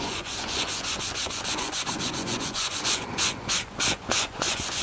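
A folded kitchen-paper pad rubbed quickly back and forth over bare, sanded sycamore, working in water-based blue wood stain. The faint scuffing comes at about four to five strokes a second, with a few louder strokes standing out in the second half.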